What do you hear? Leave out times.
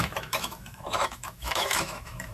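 Scattered light clicks and clatter of a computer motherboard being handled and shifted on the floor.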